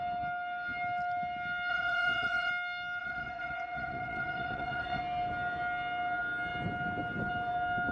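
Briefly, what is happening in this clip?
Federal Signal 2001-SRN electromechanical warning siren sounding a steady single-tone alert at full speed for its scheduled test. Its tone swells and fades slowly as the rotating horn turns.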